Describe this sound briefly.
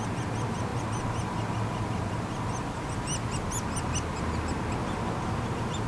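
Nuttall's woodpecker nestlings begging from inside the nest cavity: repeated runs of short, high-pitched chattering calls, over a steady low hum.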